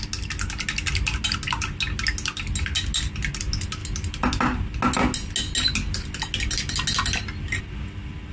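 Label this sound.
egg beating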